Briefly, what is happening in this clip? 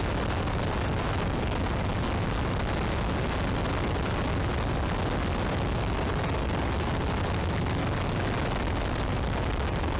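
Loud, steady, unbroken rushing noise with a low rumble underneath, unchanging in level and colour throughout.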